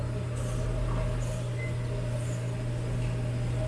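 A person slurping noodles from a bowl, short hissing slurps about once a second, over a steady low machine hum.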